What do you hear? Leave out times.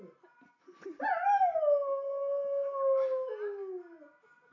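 Bernese mountain dog howling in long, drawn-out cries.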